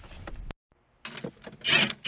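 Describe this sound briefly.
Hand tools working on metal fasteners in a car's engine bay: light metallic clicks and scrapes over a low rumble.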